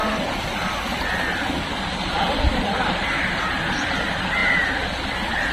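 Birds calling now and then, short chirping calls about once a second, over a steady outdoor hiss, with one brief low thump about two and a half seconds in.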